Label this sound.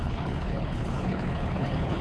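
tractor engine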